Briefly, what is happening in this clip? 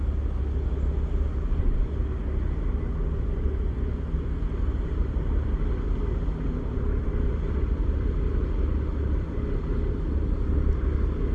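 An RNLI all-weather lifeboat's diesel engines droning steadily as the boat passes close by, mixed with a low rumble of wind on the microphone.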